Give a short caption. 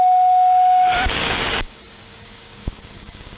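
Cessna 182T cockpit audio through the intercom: the steady note of the engine at taxi power.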